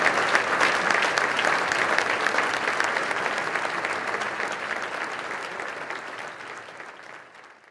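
A large audience applauding, many hands clapping together; the applause slowly dies down and cuts off to silence near the end.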